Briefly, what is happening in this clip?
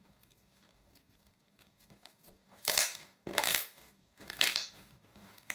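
Glossy slime being pressed and poked by fingers, giving separate sharp sticky pops and squelches as air pockets burst.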